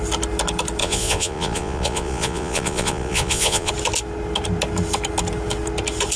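Typing on a smartphone's touchscreen: quick, irregular taps, several a second, as a comment reply is written.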